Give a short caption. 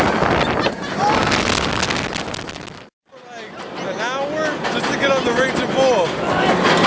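Rushing wind and track roar on an inverted steel roller coaster as it drops.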